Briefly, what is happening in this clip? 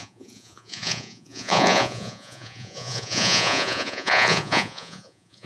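Slotted spoon turning and fluffing cooked pulao rice in a metal pot: irregular scrapes and rustles of rice and spoon against the pot.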